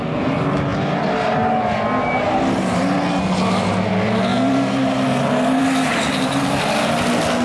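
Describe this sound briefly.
Rallycross cars racing past at full throttle, their engines revving, the pitch repeatedly climbing and dropping with gear changes and lifts.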